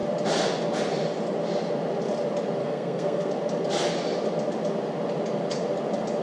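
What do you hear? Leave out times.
Steady machine hum throughout.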